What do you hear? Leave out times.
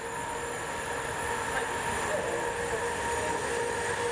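Intermodal container freight train passing at speed.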